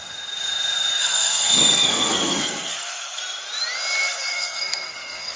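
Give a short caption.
Electric ducted fans of a Freewing A-10 model jet whining in a low pass.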